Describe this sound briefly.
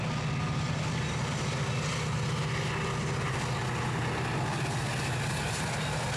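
A line of CSX diesel-electric freight locomotives passing, their engines giving a steady low drone over the noise of the train on the rails.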